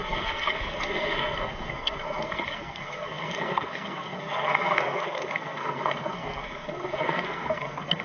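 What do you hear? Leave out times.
Water moving around a submerged GoPro camera's housing, heard underwater: a muffled, steady sloshing and trickling, dotted with many faint crackles.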